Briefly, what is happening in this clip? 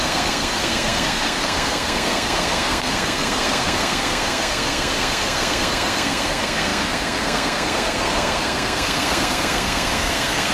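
Iguazu Falls: a steady, dense rush of huge volumes of water plunging over the cliffs and churning in the river below.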